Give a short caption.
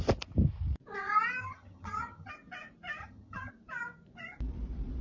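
Cats meowing. A cat yowls in a string of about eight short calls over a toy mouse it has "caught": the loud call a cat makes to announce its prey.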